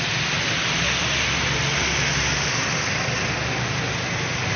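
Rain falling steadily, a continuous hiss, with a motor vehicle running past on the wet road.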